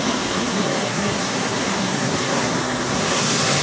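Steady road noise inside a moving car on a wet highway: tyres hissing on the wet pavement over a low engine hum, with a brief swell of hiss near the end.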